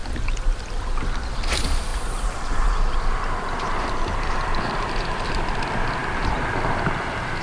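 Casting and retrieving with a fishing rod from a kayak: a sharp swish about one and a half seconds in as the line flies out, then a steady whir as the reel is cranked, over wind rumbling on the microphone.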